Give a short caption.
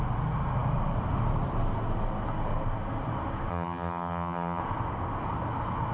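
Steady rumble of road traffic heard through an open car window.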